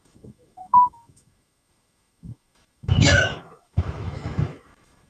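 A person coughing twice, in short rough bursts about three and four seconds in, after a brief high blip a little over half a second in.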